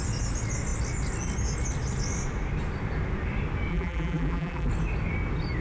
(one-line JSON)
{"title": "Hotel Parc Belle Vue, Luxemburg - open window, evening ambience", "date": "2014-07-05 20:00:00", "description": "at the open window, second floor, Hotel Parc Belle Vue, Luxembourg. Birds, distant city sounds, some bells can be heard, and a constant traffic hum.\n(Olympus LS5, Primo EM172)", "latitude": "49.61", "longitude": "6.12", "altitude": "289", "timezone": "Europe/Luxembourg"}